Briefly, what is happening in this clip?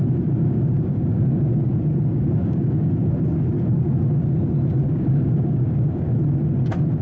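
Steady cabin noise of a Boeing 787-8 in flight: engine and airflow noise heard inside the cabin as a deep, even rumble.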